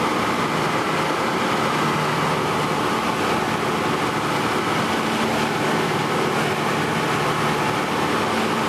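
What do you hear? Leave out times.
Cessna 172's piston engine and propeller droning steadily in flight, heard from inside the cabin, with rushing air noise; its pitch shifts slightly now and then.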